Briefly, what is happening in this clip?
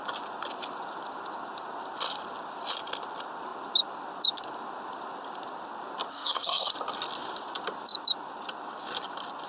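Small birds feeding at a peanut and seed feeder: many irregular sharp clicks and scratches as beaks peck and claws grip the perches and mesh.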